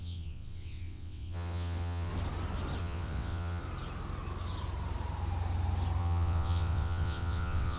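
Ambient intro soundtrack: a low steady drone with birds chirping over it. About one and a half seconds in, a wind-like whoosh comes in, carrying a tone that slowly rises and falls.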